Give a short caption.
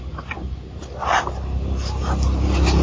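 A few short scrapes and taps.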